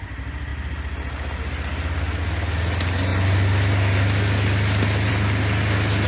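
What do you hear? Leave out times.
Wind buffeting the phone's microphone.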